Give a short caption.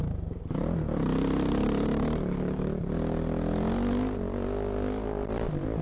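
Honda off-road motorcycle engine revving up and dropping back over and over as it races along a rocky dirt trail, with stones clattering under the tyres.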